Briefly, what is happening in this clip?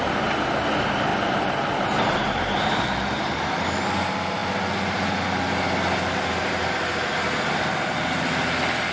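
Diesel engines of a First Great Western diesel multiple-unit train running steadily.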